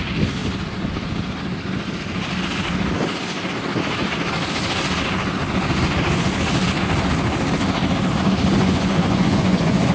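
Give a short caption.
Steam locomotive hauling a freight train.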